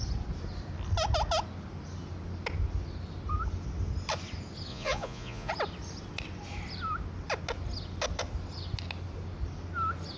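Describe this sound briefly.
Rose-ringed parakeet (Indian ringneck) giving a string of short chirps, clicks and squawks, some sliding up or down in pitch.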